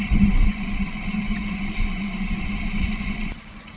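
Low, steady background rumble with a faint steady hum, cutting off suddenly about three and a half seconds in.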